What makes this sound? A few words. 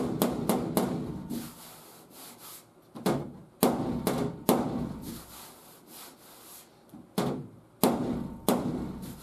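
body hammer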